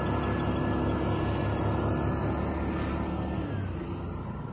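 Mud-Skipper surface-drive mud motor running steadily at speed on a passing boat. It drops away sharply about four seconds in.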